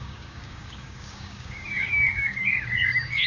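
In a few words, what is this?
bird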